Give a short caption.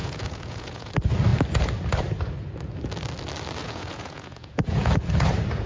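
Fireworks display.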